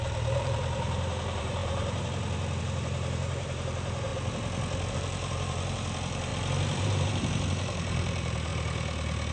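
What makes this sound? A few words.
backhoe loader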